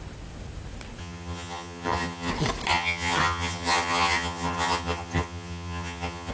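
Hands handling a small thin-cardboard box and a paper tag: scattered rustles and light taps, with two sharper clicks around two and a half seconds in.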